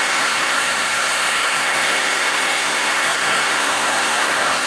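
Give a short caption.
A Bosch hot-air gun is switched on after a few clicks and runs steadily, blowing hot air onto a steel crown wheel held in a vice. Its fan gives an even rush of air with a faint high whistle.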